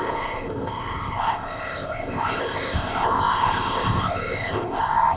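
Several women lacrosse players shouting and calling to one another on the field, many high-pitched voices overlapping.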